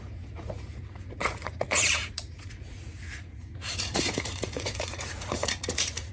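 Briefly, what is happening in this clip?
Workbench handling noises: scattered clicks and short rustles.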